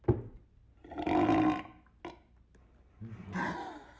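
A person's loud burp, lasting most of a second, about a second in, with a sharp click just before it. A shorter burst of laughter follows near the end.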